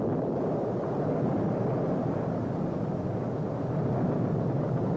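A bomb explosion and the fire after it: a sudden loud blast at the start, then a dense, steady, low rushing roar with no pauses.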